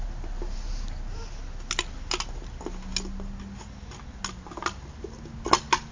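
German Shepherd puppies chewing and tugging on an aluminium drink can: scattered sharp crinkles and clicks of the thin metal, the loudest a pair about five and a half seconds in. A low rumble runs under the first half.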